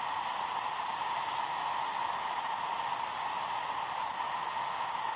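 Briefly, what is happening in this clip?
Steady, even noise of traffic on the freeway deck overhead, with no distinct events.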